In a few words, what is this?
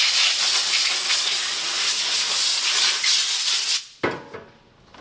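air blow gun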